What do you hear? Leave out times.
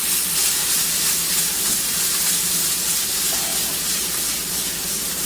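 Gnocchi and chopped bacon sizzling in butter in a hot skillet.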